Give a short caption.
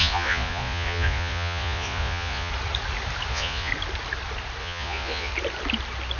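Shallow stream trickling and babbling over rocks, steady throughout.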